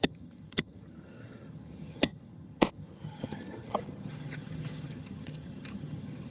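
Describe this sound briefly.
Hammer driving steel wedge anchors into holes drilled in concrete.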